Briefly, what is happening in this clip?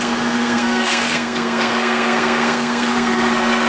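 Milling machine's electric motor humming steadily with a strong low tone.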